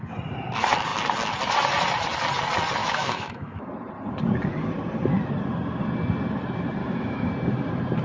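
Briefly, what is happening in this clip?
Hand tools at work on a car engine.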